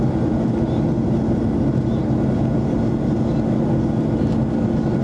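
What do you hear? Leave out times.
Steady engine and air noise inside a jet airliner's cabin in flight.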